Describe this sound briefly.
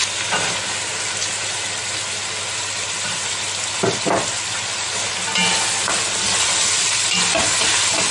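Minced meat and diced carrots sizzling as they fry in a pot, with a utensil stirring and scraping against the pot from time to time.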